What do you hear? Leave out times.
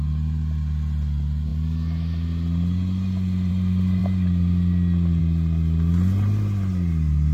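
Jeep Wrangler Rubicon's engine pulling under load up a steep rocky climb.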